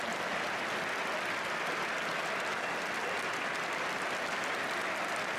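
Large football stadium crowd applauding steadily, a dense, even clapping.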